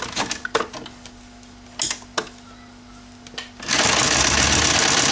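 Domestic electric sewing machine, with a few light clicks as the work is turned at the needle. About three and a half seconds in, the machine starts up again and runs steadily, stitching.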